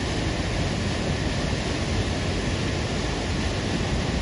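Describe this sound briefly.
Whitewater rushing over and between boulders at a small river waterfall and rapids.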